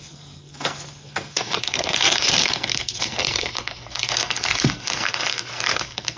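Clear plastic snack bag crinkling as it is handled and pulled open, in quick irregular rustles, loudest about two and a half seconds in.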